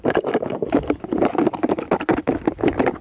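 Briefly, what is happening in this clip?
Rattling and clattering of food pieces being shaken and tossed in a bowl to coat them in marinade, a dense run of quick, irregular clicks and knocks.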